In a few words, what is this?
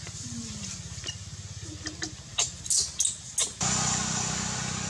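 monkey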